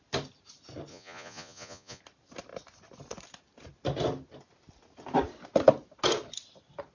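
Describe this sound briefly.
Light handling clicks of cards and cardboard.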